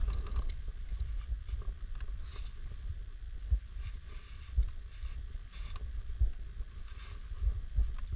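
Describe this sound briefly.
Wind buffeting the camera's microphone as a low, uneven rumble, with scattered rustling and scraping.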